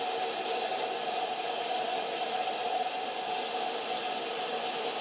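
Gas torch flame burning steadily against a cast iron boat exhaust manifold: a continuous rushing flame noise with two steady tones running through it. This is the post-heat on the freshly welded crack, done to relieve welding stress before the part goes into insulation to cool.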